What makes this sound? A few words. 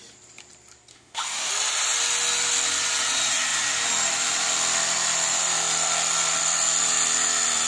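power tool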